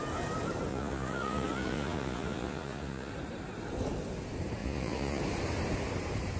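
Steady rush of ocean surf breaking on a beach, with wind on the microphone.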